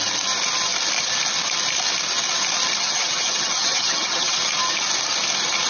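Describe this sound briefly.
3 kg Mill City coffee roaster running with 1 kg of green coffee beans tumbling in its rotating drum: a steady, dense rattle of beans.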